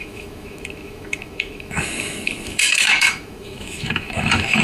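Hard plastic parts of a Samsung PowerBot robot vacuum being handled during reassembly: a few faint ticks, then a louder clatter of clicks about three seconds in, and more rustling and knocking near the end.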